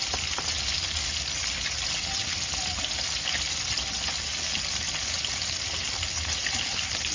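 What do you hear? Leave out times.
Pieces of silver carp shallow-frying in hot oil in a metal karahi: a steady sizzle with scattered crackles and pops, over a low steady hum.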